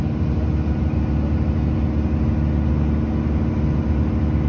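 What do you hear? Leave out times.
Engine running with a steady drone.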